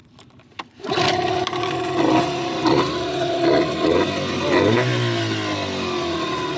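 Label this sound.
outboard motor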